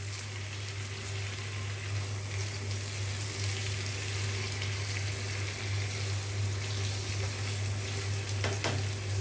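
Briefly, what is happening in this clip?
Chicken pieces and onions frying in hot oil in a wok, a steady sizzle with a few clicks of a spatula against the pan. The sizzle breaks off abruptly a few times and builds back up.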